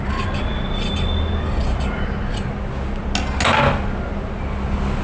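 Fabric scissors making a few soft snips as they trim the uneven hem edge of a light frock fabric, then one much louder sharp clack just before three and a half seconds in as the scissors are put down on the sewing-machine table.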